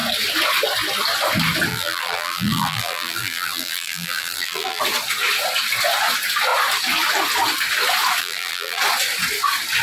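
Muddy floodwater sloshing and swirling across the floor of a flooded house, a steady splashy wash of water.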